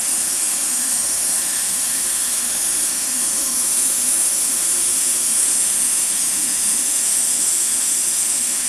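Brazing torch flame hissing steadily as it heats a copper refrigerant line joint while 15% silver solder is fed in.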